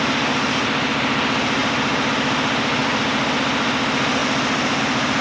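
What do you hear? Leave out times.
Multi-head Sinsim computer embroidery machine running steadily at about 930 rpm, its row of needle heads stitching together in a dense, continuous mechanical din.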